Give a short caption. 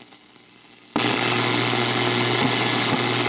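Sanyo Campanetta seven-band radio's speaker hissing with loud shortwave static, with a low hum under it, as the dial is tuned around 10 MHz. A few clicks come first.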